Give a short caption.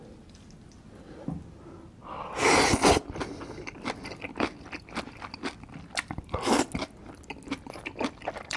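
Close-miked eating of jjapaghetti black-bean noodles with kimchi.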